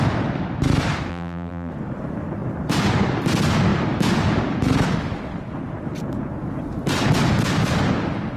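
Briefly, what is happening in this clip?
Fireworks display heard from right beside the firing site: a rapid series of launch thumps and shell bursts, with comets fired in quick succession.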